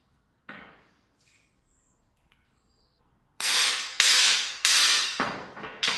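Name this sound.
hammer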